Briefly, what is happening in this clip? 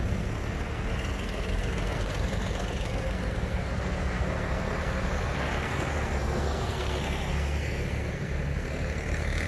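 Vintage tractor engines running at low revs, a steady, deep engine note.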